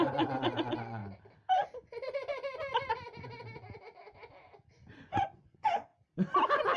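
A toddler laughing in bouts: a low, rapid, pulsing laugh for about two seconds, a higher, thinner stretch after it, then short yelps and another burst of laughter near the end.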